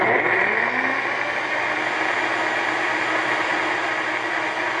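NutriBullet RX blender switching on and running steadily at full speed, blending a smoothie with ice cubes and banana.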